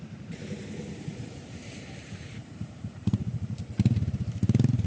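Vehicles driving through shallow floodwater on a road: tyres hissing and splashing through the water with a low engine rumble, then a motorbike passing close through the flood, its engine much louder from about three seconds in.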